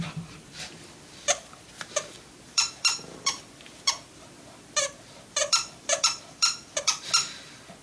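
A squeaker in a plush dog toy squeaking over and over as a Shih Tzu bites and chews on it: about fifteen short, high squeaks in uneven clusters, quiet in between.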